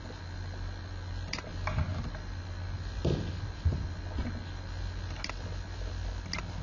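Three sharp computer-mouse clicks, about 2, 5½ and 6.5 seconds in, with a couple of duller knocks between them, over a steady low electrical hum.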